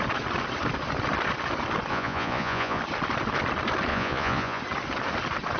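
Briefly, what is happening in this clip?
A train running at speed, heard from the side of the train: a steady rush of wheels on the rails and wind.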